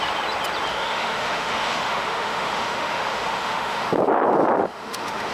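Steady wind noise on the microphone, with a louder gust lasting about half a second near the end.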